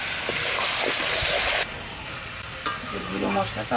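Mutton pieces with spice powders frying in hot oil in a wok, being stirred with a metal spatula. A loud sizzle cuts off suddenly about two seconds in, after which the frying is quieter, with a few short scrapes of the spatula and a voice near the end.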